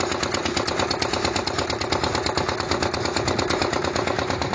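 Wooden fishing boat's engine running steadily, a rapid, even train of pulses, briefly a little louder about four and a half seconds in.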